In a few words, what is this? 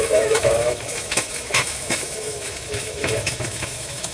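bird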